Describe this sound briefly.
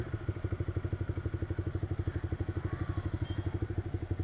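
Yamaha R15's single-cylinder engine through an Akrapovic aftermarket exhaust, running at low revs with a steady, rapid train of exhaust pulses.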